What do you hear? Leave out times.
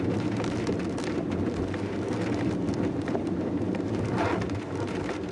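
Car engine heard from inside the cabin.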